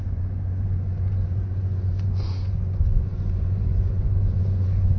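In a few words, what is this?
dog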